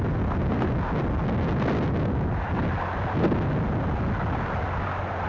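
Wind buffeting the microphone, loud and steady with a couple of brief sharper thumps, over the running noise of a Union Pacific manifest freight train rolling downgrade.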